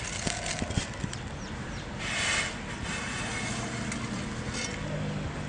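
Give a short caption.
Dry atta noodles tipped from a steel plate into a hot kadai on a wood fire.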